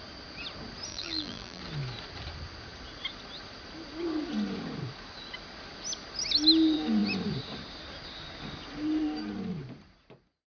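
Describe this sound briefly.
Lion roaring: a series of long, moaning calls that fall in pitch.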